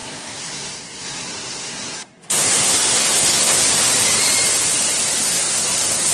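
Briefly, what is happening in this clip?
Waterfall cascading over rocks in heavy flow: a steady rushing hiss of falling water.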